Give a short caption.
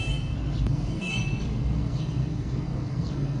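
Steady low rumble of distant road traffic.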